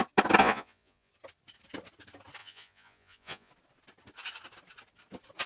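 Plywood jig parts and bar clamps being handled on a wooden workbench during a glue-up: scattered knocks and clicks, the loudest a short clatter just after the start, with a soft scrape about four and a half seconds in.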